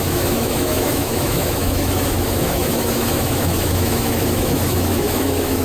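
Hot-spring water gushing from a spout into a bath: a loud, even rush of water that cuts off suddenly near the end.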